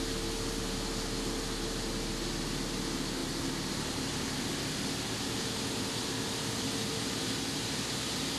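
CNC vertical milling machine cutting a 416 stainless steel recoil lug with its profile tool under high-pressure flood coolant. The spindle and cut make a steady hum with a humming tone, under the hiss of coolant spraying.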